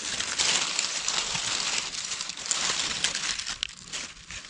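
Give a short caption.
Dry fallen leaves crackling and rustling under gloved hands as mushrooms are dug and cut out of the leaf litter.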